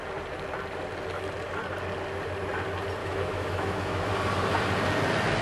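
Foster steam traction engine towing a living van, passing along a road: a steady mechanical rumble of the engine and its wheels on tarmac, growing louder near the end.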